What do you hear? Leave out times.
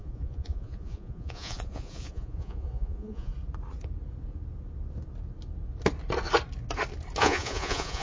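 Handling noises at a table: intermittent rustling and scraping of trading cards and their packaging.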